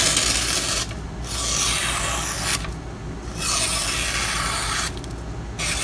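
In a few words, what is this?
knife blade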